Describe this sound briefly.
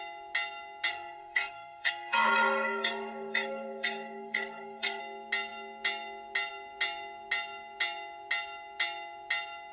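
Four church bells ringing a Maltese festive peal (mota).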